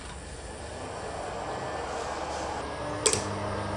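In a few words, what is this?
amplifier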